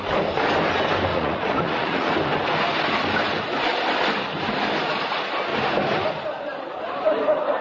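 Studio audience laughing: a long, loud laugh from a large crowd after a slapstick crash effect, dying down near the end.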